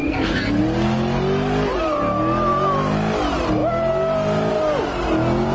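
A car doing a burnout: the engine is revved hard about four times, its pitch climbing and then dropping back each time, while the spinning tyres squeal with long, held tones that fall off at their ends.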